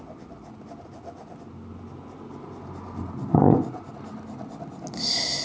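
Pen scratching on sketchbook paper in faint short strokes as a drawing is shaded, with a louder stretch of quick back-and-forth shading strokes near the end.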